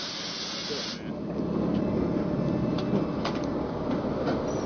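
City bus's air system letting off a loud, high hiss that cuts off suddenly about a second in, followed by the bus engine idling with a low rumble and a few light clicks.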